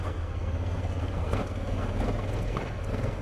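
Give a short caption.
2017 Honda Africa Twin's parallel-twin engine running steadily as the bike rides a rough dirt track, with scattered knocks and rattles from the tyres and suspension over rocks and ruts.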